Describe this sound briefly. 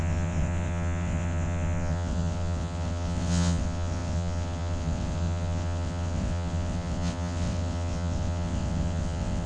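Hitachi Zaxis 210F-5G excavator's diesel engine running, heard from inside the cab.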